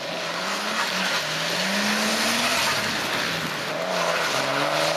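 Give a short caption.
Nissan Skyline's engine revving up and down over and over while drifting.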